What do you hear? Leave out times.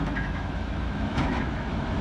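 Heavy diesel engines running as a logging truck pulls away with its empty trailer, with several metallic clanks from the trailer.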